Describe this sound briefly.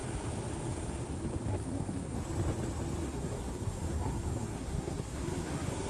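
Steady rescue-helicopter engine and rotor noise.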